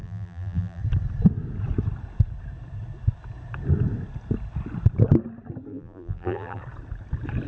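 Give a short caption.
Muffled underwater rumble and sloshing of water against a submerged camera, coming in irregular low surges as it moves through shallow water.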